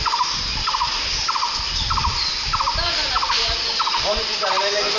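An animal calling over and over: short rattling calls, each three or four quick pulses, repeating about every half second or so.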